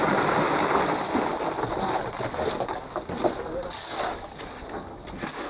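Shovels scraping and turning a wet concrete mix by hand on the ground: a gritty scraping that is heaviest for the first couple of seconds, then comes in shorter strokes. A steady high hiss runs behind it.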